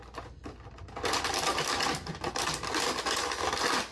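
Clear plastic packaging bag crinkling and crackling loudly as it is squeezed and handled, starting about a second in.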